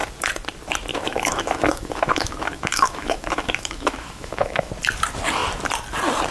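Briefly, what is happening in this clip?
Close-miked eating: a person chewing and biting food from a bowl, with many short irregular mouth clicks.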